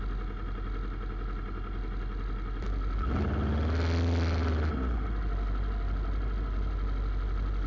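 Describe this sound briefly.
Motorcycle engine running under way in city traffic, with a steady low rumble and road and wind noise.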